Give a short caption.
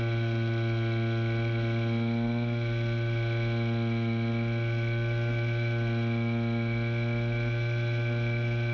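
RC airplane's engine running steadily in flight, heard close up from a camera on the plane; its buzzing drone holds a nearly steady pitch with only slight wavers.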